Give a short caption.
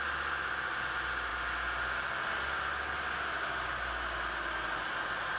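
Opel GT 2.0's engine running at a steady speed on a chassis dynamometer, with a loud steady rushing noise over it.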